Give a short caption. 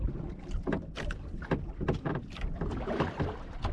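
Wind buffeting the microphone and water slapping against the hull of a small boat at sea, with scattered sharp knocks and clicks throughout.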